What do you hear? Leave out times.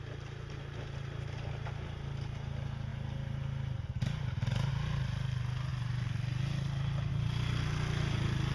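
450 cc single-cylinder ATV engine running hard under load as the quad climbs a steep hill, growing steadily louder as it comes nearer.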